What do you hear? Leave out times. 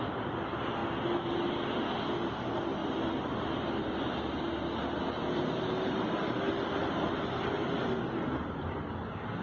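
Steady road traffic noise from a city street.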